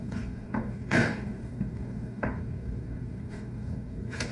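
A kitchen knife knocking on a plastic cutting board while soft roasted peppers are cut: four short knocks, the loudest about a second in.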